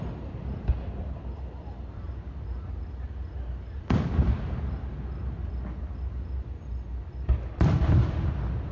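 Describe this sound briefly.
Aerial firework shells bursting.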